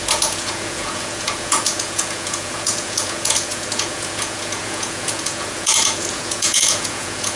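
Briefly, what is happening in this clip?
Small metallic clicks and scrapes of a hook pick working the wafers of a Bricard Bloctout wafer cylinder held under a tension wrench, coming irregularly in short clusters.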